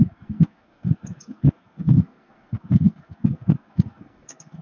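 Irregular soft thumps and taps of a computer keyboard and mouse being worked close to the microphone, about three a second with short pauses.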